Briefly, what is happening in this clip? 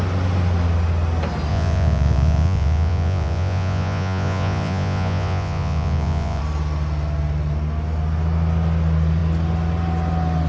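Bobcat skid-steer loader's engine running steadily while it plows snow, with a fainter higher whine that drifts up and down in pitch.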